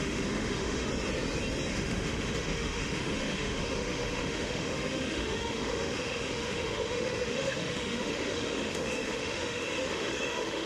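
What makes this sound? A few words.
freight train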